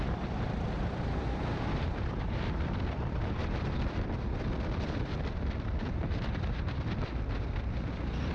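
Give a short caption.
Rental go-kart running at speed around a track, heard from a camera on the kart, its motor mixed with heavy wind rushing over the microphone in a steady, dense noise.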